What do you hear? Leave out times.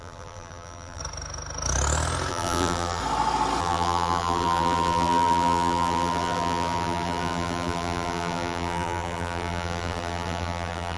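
New Holland Ford 7740 tractor's turbo diesel engine working hard under load, with a steady whine over the engine note.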